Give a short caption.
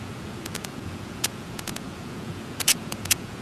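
Steady low rush of the Brooks Falls waterfall.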